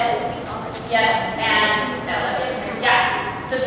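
A group of girls singing together in unison, a run of short held notes in repeated phrases.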